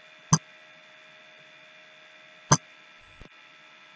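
Two sharp computer-mouse clicks about two seconds apart, over a faint steady electrical hum and hiss.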